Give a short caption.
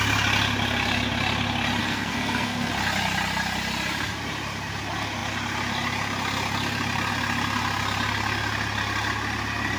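Swaraj 855 FE tractor's three-cylinder diesel engine running steadily under load as it pulls a rotavator through a flooded paddy field, churning mud and water.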